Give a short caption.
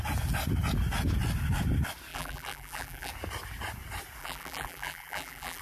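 A Belgian Malinois panting in quick, even breaths.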